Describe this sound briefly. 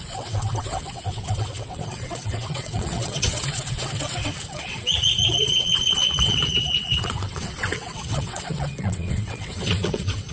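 A group of excited guinea pigs making small chattering noises while moving about on straw bedding.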